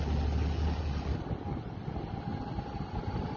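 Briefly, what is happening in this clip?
Motorcycle running at cruising speed on the open road, buried under heavy wind rushing over the handlebar-mounted microphone.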